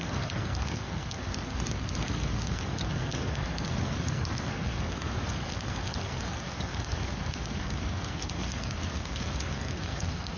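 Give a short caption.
Steady rain falling on wet stone paving and lawn: an even hiss scattered with many small, sharp drop ticks.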